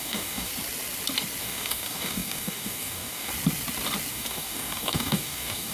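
Sparse light clicks and taps of hands handling PVC pipes, string and a thin stick, over near silence. The loudest pair of clicks comes about four and a half seconds in.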